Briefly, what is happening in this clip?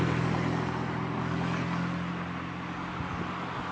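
Passing road traffic.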